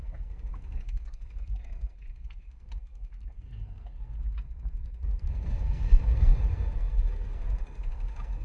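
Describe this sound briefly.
Strong gale wind buffeting the microphone as a steady low rumble, with scattered clicks and knocks of a safety tether's carabiner and webbing being handled.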